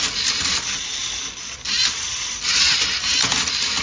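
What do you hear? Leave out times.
Lego Mindstorms Rubik's cube solver at work.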